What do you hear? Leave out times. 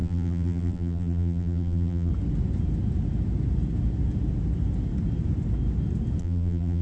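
Jet airliner cabin noise during the takeoff run and initial climb: the engines at takeoff thrust give a steady deep rumble.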